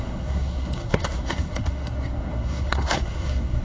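Cardboard 1984 Donruss baseball cards handled and slid against one another: a few short rustles and clicks, over a steady low hum.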